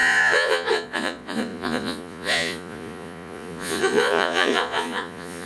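A young woman laughing hard in repeated bursts, easing off about halfway through before a second round of laughter. A single chime note starts right at the end.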